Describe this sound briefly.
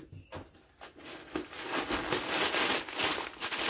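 Paper stuffing being pulled out of a new handbag and crumpled.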